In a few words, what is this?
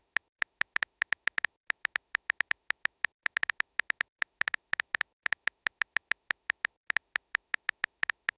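keyboard click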